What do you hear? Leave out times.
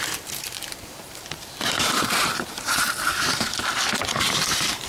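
Irregular rustling and crackling with scattered sharp clicks and knocks: someone moving about a car's open door, handling the camera, with dry leaves crackling underfoot.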